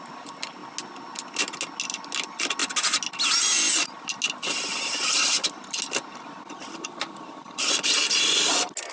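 Drill with a socket extension spinning lock nuts onto carriage bolts in a few short whirring bursts, the longest about a second, with clicks and clatter of hand tools on the metal chair mechanism in between.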